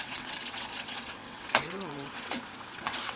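A spoon stirring macaroni and cheese in a stainless steel pot: soft wet stirring with small taps and scrapes of the utensil against the pot, a sharper click about two seconds in, then a brief vocal sound.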